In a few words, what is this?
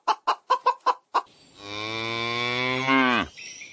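chickens and cows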